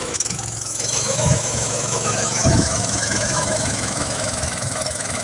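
Walk-behind tractor engine on a homemade trike, idling steadily.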